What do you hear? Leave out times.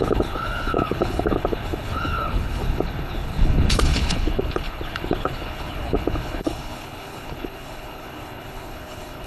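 Air rifle shots.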